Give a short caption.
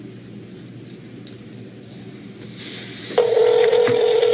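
Phone ringback tone heard through the handset's speaker.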